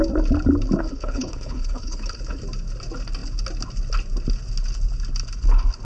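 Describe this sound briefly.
Muffled underwater sound while a diver swims: water rushing and gurgling around the recorder, with a constant fine crackle and two stronger whooshes of moving water.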